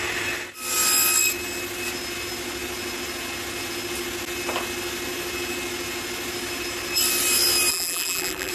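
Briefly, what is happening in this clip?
Table saw running steadily, cutting 15 mm Baltic birch plywood to size, its motor drone steady throughout.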